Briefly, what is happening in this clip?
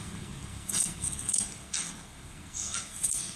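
Small knife slicing raw garlic cloves by hand against the thumb.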